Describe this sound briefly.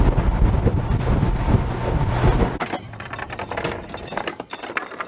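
Boat motor running with wind and water rushing past.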